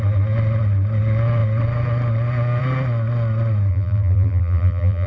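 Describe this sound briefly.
Yamaha YZ85's two-stroke single-cylinder engine running steadily while being ridden.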